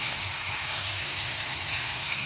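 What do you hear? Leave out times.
Jackfruit pieces deep-frying in hot mustard oil.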